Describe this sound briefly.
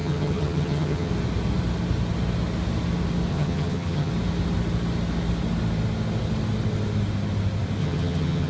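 Cessna 172R's four-cylinder Lycoming engine and propeller droning steadily in cruise, heard inside the cabin.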